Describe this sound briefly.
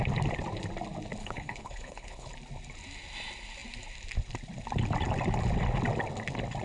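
Scuba diver's exhaled bubbles from a regulator, heard underwater.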